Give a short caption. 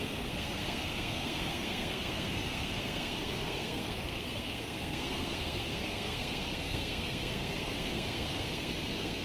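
Swollen mountain river rushing in fast whitewater rapids: a steady, even roar of water.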